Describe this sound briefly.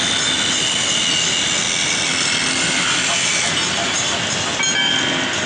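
Woodworking machine running and cutting wood: a loud, steady, dense noise with a low hum that comes and goes.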